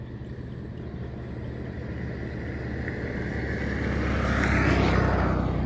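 A motor vehicle passing by: its engine and road noise swell steadily to a peak about four and a half seconds in, then fade as the pitch drops while it goes past.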